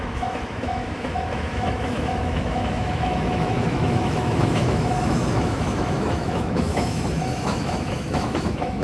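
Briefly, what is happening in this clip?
Freight train of container wagons passing close by.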